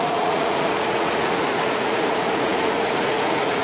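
Nippon Sharyo KRD MCW 302 diesel-hydraulic railcar heard from inside the coach: a loud, steady engine and running drone with a constant mid-pitched whine.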